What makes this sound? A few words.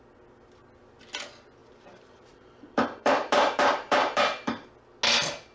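metal knocking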